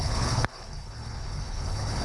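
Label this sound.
car engine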